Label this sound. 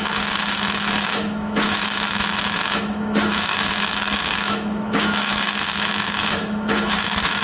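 welder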